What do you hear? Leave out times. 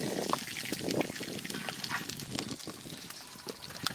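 Dried red chillies and panch phoron frying in hot mustard oil for a tempering.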